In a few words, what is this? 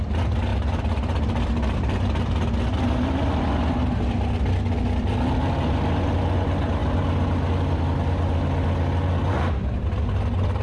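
swamp buggy engine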